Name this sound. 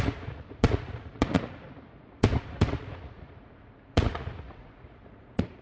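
fireworks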